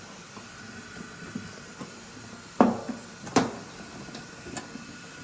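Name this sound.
urinal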